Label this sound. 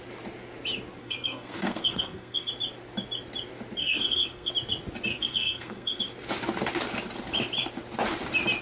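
chick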